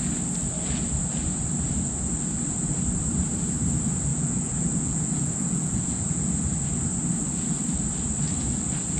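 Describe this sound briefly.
Steady, high-pitched chorus of insects such as crickets, unbroken throughout, over a low background rumble.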